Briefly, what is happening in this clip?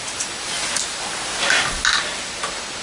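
Irregular clicking of keys being typed on a small laptop keyboard.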